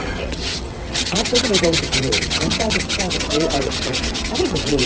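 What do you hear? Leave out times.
A nail buffer block rubbed in rapid back-and-forth strokes across an acrylic stiletto nail, shaping and smoothing it: a dry, scratchy rasping.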